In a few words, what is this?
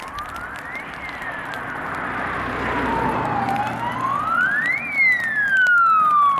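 siren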